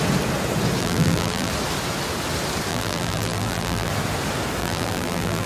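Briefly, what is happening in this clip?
Steady rain with low rolls of thunder.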